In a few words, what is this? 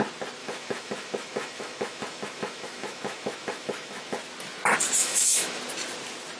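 coloured pencil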